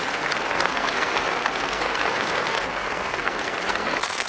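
Audience applauding, a dense steady clatter of many hands; about four seconds in it turns suddenly brighter and crisper.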